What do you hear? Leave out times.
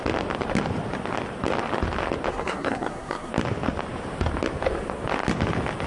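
Aerial firework shells bursting one after another, a dense run of booms and crackle with many bursts in quick succession.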